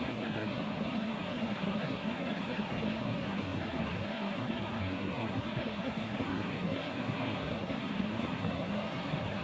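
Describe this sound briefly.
A steady, even hum and hiss runs throughout with no distinct events, like a motor or fan running.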